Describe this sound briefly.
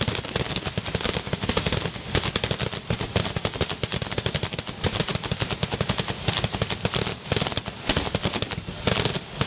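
Fireworks grand finale: a rapid, nearly unbroken barrage of shell bursts and bangs, packed so close together that they run into one another like machine-gun fire.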